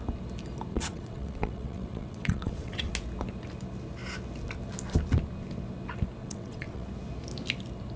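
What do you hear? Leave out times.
Close-miked eating of a soft tiramisu cake: chewing and mouth sounds with frequent short sharp clicks, over a steady low hum.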